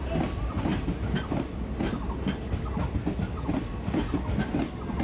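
Blue ICF passenger coaches rolling past close by: the wheels clatter over the rail joints in a fast run of knocks over a steady rumble.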